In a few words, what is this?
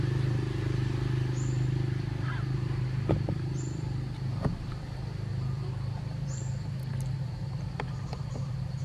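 motor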